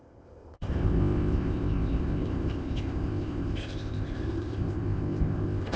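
A small gasoline engine starts being heard suddenly about half a second in and then runs steadily. Near the end there is a loud metallic clatter.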